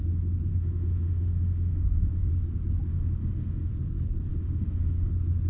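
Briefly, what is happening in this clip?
A steady low rumble that holds at an even level, with almost nothing higher-pitched above it.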